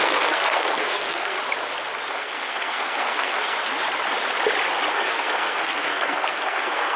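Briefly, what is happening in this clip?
Flowing water of the Meramec River, a continuous rushing hiss that swells and eases in loudness.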